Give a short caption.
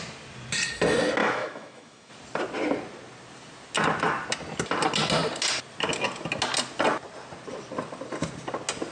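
Plastic LEGO bricks being handled and pressed together.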